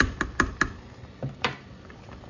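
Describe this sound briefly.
A metal spoon knocked against the rim of a cooking pot.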